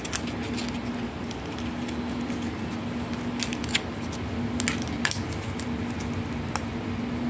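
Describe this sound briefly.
Plastic toy tea set pieces being handled.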